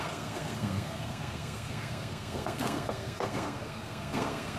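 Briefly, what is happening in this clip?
Dough balls pressed flat by hand on a metal baking tray, the sheet tray giving light knocks and clicks as it shifts under the pressing, over a low steady hum.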